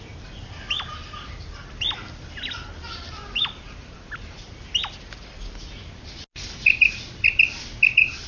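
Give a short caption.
Female quail calling.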